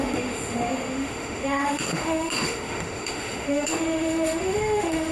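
Metal fork clinking and scraping against a small ceramic bowl while mixing ginamos with chili. The clinks are sharp and come a few at a time, spread irregularly.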